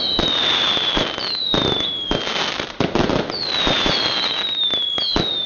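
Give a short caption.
Fireworks cakes firing at once: a Zena Time of Glory crackling fan cake and two Muffler whistle-and-bang cakes.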